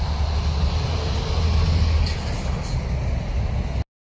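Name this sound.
truck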